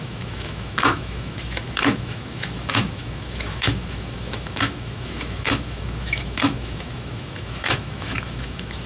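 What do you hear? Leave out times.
Chromium baseball trading cards being flipped one by one through a hand-held stack.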